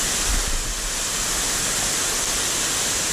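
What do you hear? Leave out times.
Mountain stream rushing over rock ledges and small cascades: a steady, loud rush of water, with low rumbling on the microphone at times.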